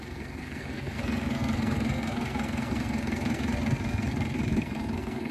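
Mahindra Yuvo 585 DI tractor's four-cylinder diesel engine idling steadily, growing louder about a second in.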